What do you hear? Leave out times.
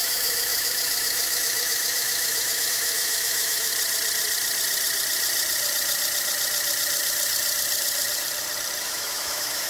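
Manual metal lathe running, its cutting tool shaving a spinning foam workpiece, a steady hiss over the motor.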